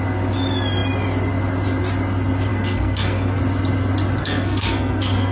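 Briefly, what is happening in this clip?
Female cat in heat meowing, her calling a sign of the heat.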